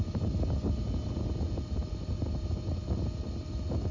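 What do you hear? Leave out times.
Heavy wind buffeting on the microphone, a steady low rumble full of gusts, with a faint thin whine underneath that rises slowly in pitch.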